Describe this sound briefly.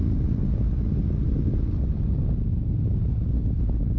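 1985 Harley-Davidson FXRT's V-twin engine running steadily at road speed, heard from the rider's seat under a heavy, steady low rumble of wind and road noise.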